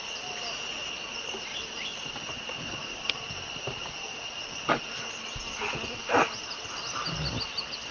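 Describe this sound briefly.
Steady insect chorus, high-pitched drones at several pitches.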